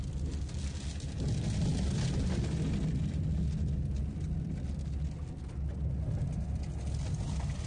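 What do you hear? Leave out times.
Car driving on a dirt road in the rain, heard from inside the cabin: a steady low rumble of engine and tyres with rain hitting the windscreen and body.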